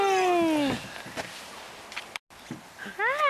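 A long drawn-out vocal call that falls slowly in pitch and cuts off about half a second in; after a short break a second call rises briefly and then slides down near the end.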